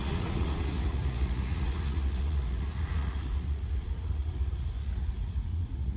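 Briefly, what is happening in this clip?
Airbus A320-family airliner's twin jet engines running at high power as it rolls along the runway. The noise is loud.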